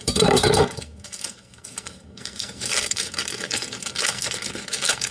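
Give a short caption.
Plastic pepperoni package being torn open by hand: crinkling and tearing of the plastic wrapper.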